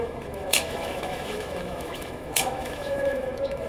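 Two sharp clicks or snaps, about two seconds apart, over faint background sound.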